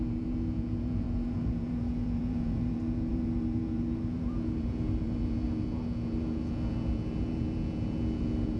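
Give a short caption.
Cabin noise of a Boeing 737-400 climbing after takeoff: its CFM56-3 turbofan engines and the airflow give a steady, loud drone with a strong low hum of two close tones.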